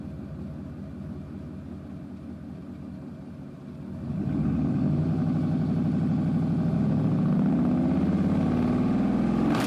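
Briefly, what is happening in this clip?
2002 Chevrolet Silverado 2500HD's 8.1-litre Vortec V8 heard through its true dual exhaust.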